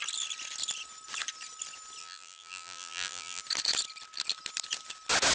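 Sped-up time-lapse sound of work on a furnace: a rapid run of clicks, taps and chirpy squeaks over a thin steady high tone, with one loud clatter about five seconds in.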